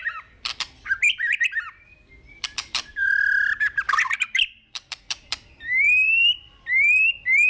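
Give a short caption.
White-rumped shama singing in bursts: short rising whistled notes mixed with rapid harsh clicking 'tạch' calls and a few buzzy rattles, with brief pauses between phrases.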